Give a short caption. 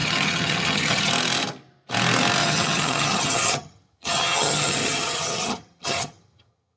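Cordless drill boring up through the aluminum pontoon cross-member and tow tower brace.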